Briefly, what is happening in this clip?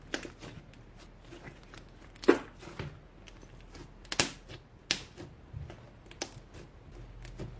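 Thick homemade slime being kneaded, stretched and poked by hand, giving irregular sharp clicks and pops of trapped air.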